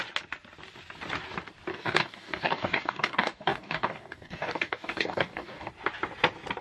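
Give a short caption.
Kraft-paper gift bag rustling and crinkling as it is opened out and a gift is packed into it by hand, a run of irregular sharp crackles.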